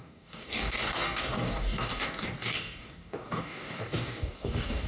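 A room door being unlocked and opened: a series of scattered clicks and knocks from the lock, latch and door.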